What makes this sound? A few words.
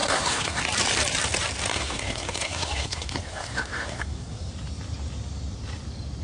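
bird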